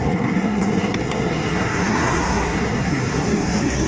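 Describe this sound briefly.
Motorcycle riding at highway speed: its engine hums steadily under road and wind noise.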